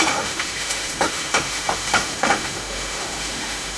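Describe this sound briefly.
Chopped onions frying in hot oil in a metal kadhai.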